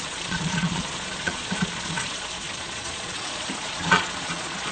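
Chicken and vegetables frying in a pot: a steady sizzle. Two light knocks come through it, one right at the start and one about four seconds in.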